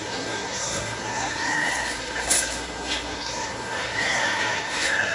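Chickens and roosters: a rooster crowing faintly and hens clucking, with short, high chirps repeating throughout. A single sharp click about two seconds in.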